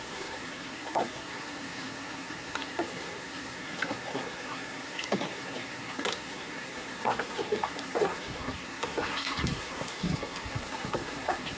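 Small waves lapping and slapping against the hull of a fishing boat: irregular short splashes and knocks over a steady low wash of water and wind, getting busier in the second half.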